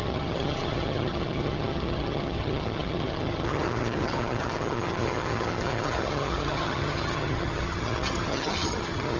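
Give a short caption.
Heavy truck engine running steadily.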